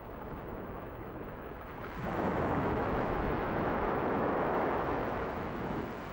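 Ocean surf washing on the beach, a soft hiss that swells about two seconds in and fades away toward the end.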